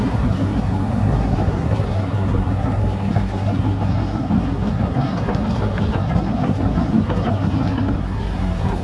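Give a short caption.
Komatsu D61EX bulldozer working: its diesel engine running hard under load, with constant rattling and clatter.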